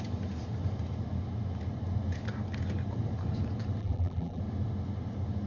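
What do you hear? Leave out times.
Steady low rumble of a Mercedes-Benz car driving on a paved road, engine and tyre noise heard from inside the cabin, with a few faint ticks and rattles.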